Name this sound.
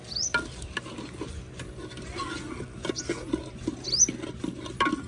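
bird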